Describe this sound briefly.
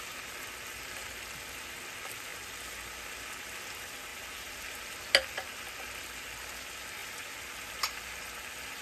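Tofu cubes sizzling in oil in a frying pan, a steady hiss, with a few sharp clicks of a utensil.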